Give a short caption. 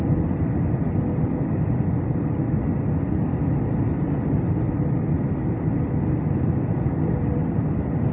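Cabin noise of an Airbus A319 heard beside the wing-mounted engine while descending on approach: a steady rumble of engine and rushing air with a steady hum running through it.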